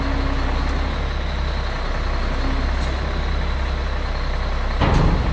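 Mack RB dump truck's diesel engine running steadily while its hydraulic hoist raises the dump bed, with a brief louder burst of noise about four and a half seconds in.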